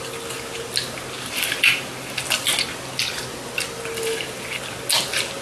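Close eating sounds: chewing and biting into corn on the cob coated in crushed Flamin' Hot Cheetos, with scattered short wet clicks and smacks.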